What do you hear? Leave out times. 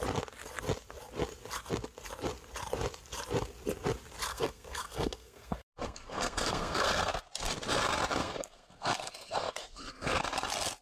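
Close-up biting and chewing of compacted shaved ice: a dense run of crisp crunches, one after another.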